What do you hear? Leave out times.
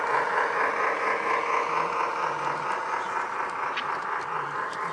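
Garden-scale model diesel locomotive pulling a boxcar along brass track: a steady whirr of the motor and gearing with wheels rolling on the rails.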